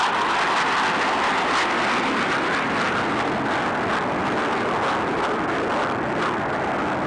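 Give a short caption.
F/A-18C Hornet's twin GE F404 turbofan engines at takeoff power during the takeoff roll and liftoff.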